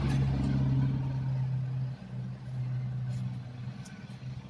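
A steady low engine hum that fades away gradually, with a few faint light ticks over it.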